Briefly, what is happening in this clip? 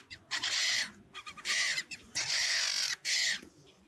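Silver gulls calling repeatedly.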